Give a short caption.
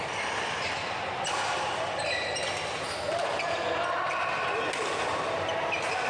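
Badminton rackets striking a shuttlecock in a rally, a string of sharp cracks at irregular intervals, with players' footwork on the court, in a large echoing hall.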